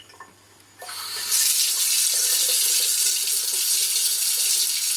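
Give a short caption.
Three-way kitchen tap running into a sink: first a thin stream of filtered osmosis water.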